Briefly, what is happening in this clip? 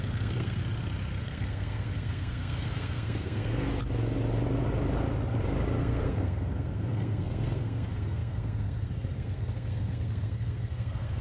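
Honda Recon 250 ATV's air-cooled single-cylinder four-stroke engine running steadily under way, heard close up from the quad itself.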